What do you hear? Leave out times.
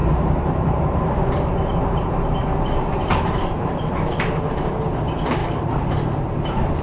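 Cabin noise inside a 2005 Scania Omnidekka double-decker bus under way: the diesel engine and drivetrain running steadily.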